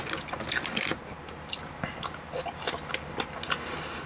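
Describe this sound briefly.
Close-up chewing of a french fry.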